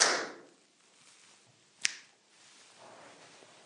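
A sudden sharp swish about a quarter second in that fades over half a second, then a single short click about two seconds in.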